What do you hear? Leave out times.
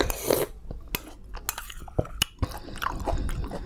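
Close-miked wet mouth sounds of someone eating soft fruit custard off a spoon: irregular smacking and chewing.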